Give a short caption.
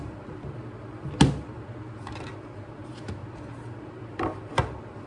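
Irregular clicks and knocks of hard plastic wet-wipe dispenser cases being handled, their lids opened and fitted and the cases set down on the table.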